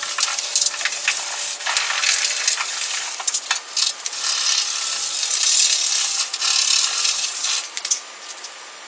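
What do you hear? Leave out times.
Sandpaper on a hand sanding block rubbed back and forth over cured metal glaze filler on a car's steel lower quarter panel. It makes a scraping hiss in uneven strokes, with brief pauses.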